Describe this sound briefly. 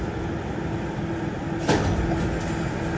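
Inside a Siemens VAL 208 rubber-tyred automatic metro car running between stations.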